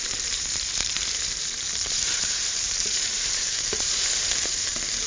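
Oil sizzling steadily in a frying pan as meatballs and potato rounds shallow-fry, with a few light clicks of a metal utensil against the pan as the potatoes are turned.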